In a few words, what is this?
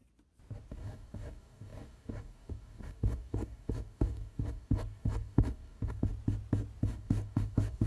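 colored pencil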